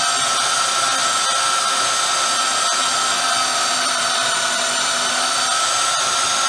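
Vevor handheld portable metal-cutting bandsaw running steadily under load, its blade cutting through a thick block of steel: an even motor whine with several held tones over a hiss.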